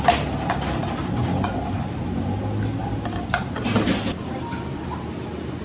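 Spoon clinking and scraping against a bowl, with a scatter of sharp clinks that is loudest about a third of a second in and again around four seconds in, then quieter.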